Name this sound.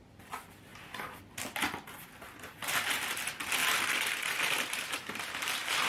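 cardboard box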